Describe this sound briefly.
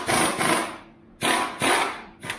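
Impact gun rattling in repeated short bursts on the top nut of a Subaru Impreza strut, whose coil spring is held compressed by spring compressors: the nut is stubborn and being worked loose.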